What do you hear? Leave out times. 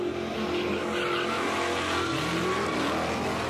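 Car engines revving hard and held at high revs while tyres squeal and spin, as cars do donuts and burnouts.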